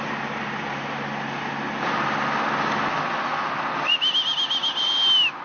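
A high whistle: a quick warbling trill that settles into a steady note, held about a second and a half in all, then dips and stops abruptly.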